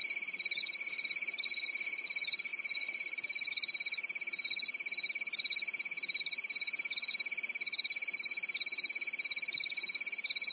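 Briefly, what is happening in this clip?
Steady chorus of small calling animals: one unbroken high-pitched trill.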